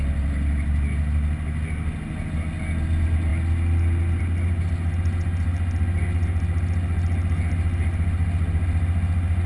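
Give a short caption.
JCB Fastrac 1135 tractor's diesel engine running steadily under way.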